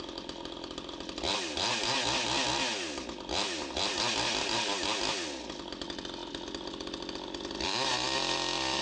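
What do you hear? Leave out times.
Hyundai P1PE two-stroke petrol chainsaw idling and blipping its throttle several times.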